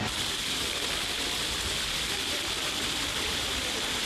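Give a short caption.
Steady, even outdoor hiss with no distinct events.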